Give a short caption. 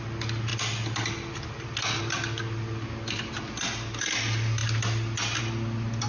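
Scattered sharp clicks and light knocks of metal and plastic parts being worked loose and pried off a snow blower's carburetor by hand and with a tool.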